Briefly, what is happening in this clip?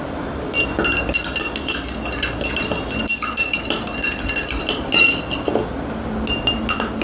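Steel spoon stirring water in a drinking glass, clinking rapidly against the sides with a ringing glass tone. The stirring comes in four bouts, one glass after another, with short pauses between them.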